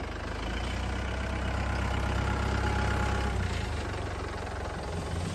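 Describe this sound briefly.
Kubota M854K tractor's diesel engine running.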